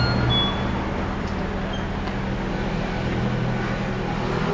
金崙村, Taimali Township - Small village
In front of the convenience store, Hot weather, Traffic Sound, Small village
Zoom H2n MS+XY